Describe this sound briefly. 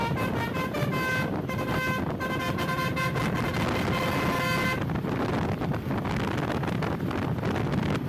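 Road noise of a coach and motorcycles passing.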